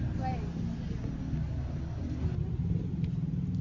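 Steady low outdoor rumble, the kind made by nearby road traffic, with a single spoken word near the start.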